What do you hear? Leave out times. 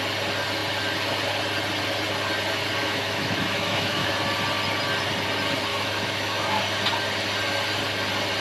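Hyundai wheeled excavator's diesel engine running steadily at a constant pitch while its boom and bucket dig into a sand pile.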